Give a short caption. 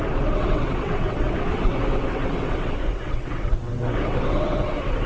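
Domestic sewing machine running at a steady stitching speed while stay-stitching a bodice neckline.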